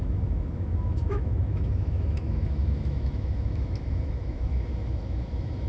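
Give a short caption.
Mercedes-Benz OH-series bus on the move, a steady low engine and road rumble with no change in pace, and a few faint clicks and rattles over it.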